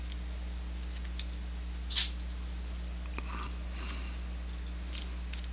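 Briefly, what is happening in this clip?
A few sparse, faint computer mouse clicks.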